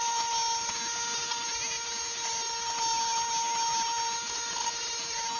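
Bench grinder running steadily with a non-woven abrasive wheel while the aluminum body of a Pro Circuit Shorty silencer is held against it for polishing: a constant motor whine with a hiss from the pad rubbing the metal. The sound stops abruptly at the end.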